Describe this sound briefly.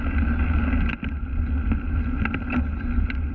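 Wind buffeting and low rumble on an action camera mounted on a cyclocross bike riding over rough grass, with frequent sharp knocks and rattles as the bike bounces over bumps.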